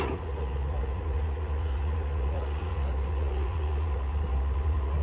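IHI crawler excavator's diesel engine running steadily as the machine digs mud, a low even hum. A short sharp burst of noise comes right at the start and another near the end.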